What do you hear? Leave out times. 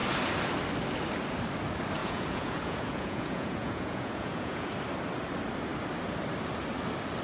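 Ocean surf breaking and shallow wash running over sand: a steady rush of water.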